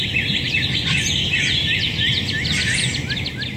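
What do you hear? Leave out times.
Several songbirds chirping and calling at once, many quick overlapping notes, over a low steady background rumble.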